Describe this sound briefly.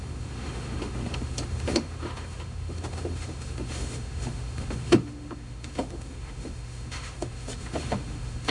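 Hand work on a 9005 headlight bulb and its plastic socket behind a car's headlight: scattered small clicks and knocks.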